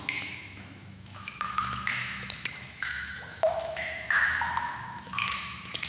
Soundscapes > Indoors
This is a recording of dripping into a munitions store in the abandoned WWII Italian military installation on Mont Chaberton in the French Alps (the border moved after the war). The location is on the summit at 3,131 m and there is still snow and ice in the interiors, even in July when this was recorded. The combination of snow, ice, flooded interiors and simply getting to the location made this a difficult recording. Recording was made with a pair of Primo EM272s into a Zoom F3.